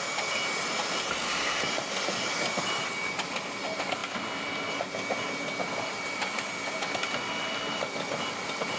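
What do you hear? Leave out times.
Morgana DigiFold creaser-folder running while it feeds, creases and folds sheets of digitally printed stock: a steady mechanical whir with a rapid, continuous clatter and a steady high whine.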